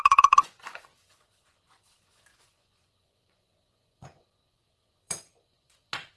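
A rapid run of ringing clinks lasting just under a second, followed by a few faint knocks. Near the end comes a stretch of crinkly rustling.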